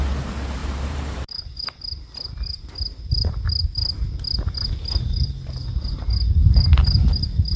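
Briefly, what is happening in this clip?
A small waterfall rushes steadily.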